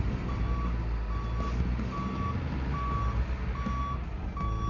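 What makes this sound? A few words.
reversing alarm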